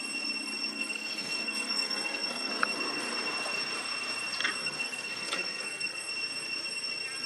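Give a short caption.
Cicadas droning steadily at a high pitch.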